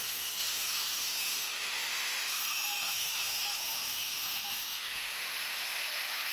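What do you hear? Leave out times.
Electric arc welding on a steel stair railing.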